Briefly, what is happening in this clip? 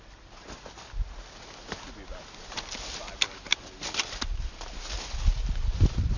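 Footsteps and dry sorghum and corn stalks brushing and crackling against a person pushing through a field. It comes in stretches, with bursts of low rumble on the microphone and a few sharp snaps.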